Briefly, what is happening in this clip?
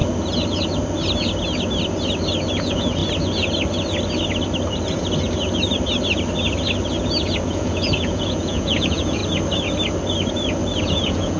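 A brood of young chickens peeping constantly, many quick falling chirps overlapping, with a steady high whine underneath.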